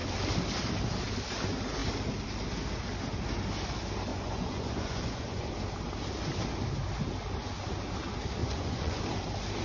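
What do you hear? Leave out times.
Wind buffeting the microphone over the steady rush of water along the hull of a moving boat.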